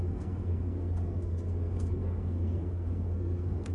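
Steady low rumble of a moving passenger train heard from inside the carriage, with a few faint clicks.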